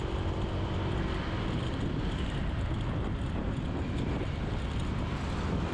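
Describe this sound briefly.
Motorcycle engine running while riding in city traffic, its pitch rising and falling with the throttle, over steady rushing road and wind noise.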